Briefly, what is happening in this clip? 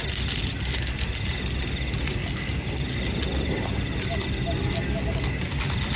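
Crickets chirping in a quick, even pulse.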